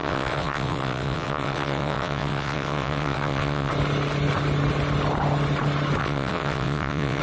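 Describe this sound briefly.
Yamaha 200 outboard jet drive running at wide-open throttle, a steady engine drone with wind and water rushing past the hull. The engine note shifts slightly in pitch a few times, and the rush of wind and water gets louder in the later part.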